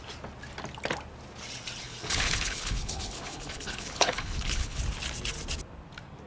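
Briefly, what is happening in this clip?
An excavated fragment being scrubbed by hand in a plastic bowl of water.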